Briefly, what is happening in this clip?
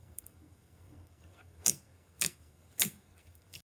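Hands working clay and slime. First a dense run of crackling and crunching as soft pastel clay is squeezed.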